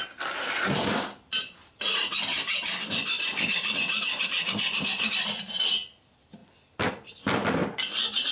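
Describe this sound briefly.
Hand file rasping in rapid strokes over the cast-iron cylinder of a 1961 Harley-Davidson XLCH Sportster, deburring it before it is bored.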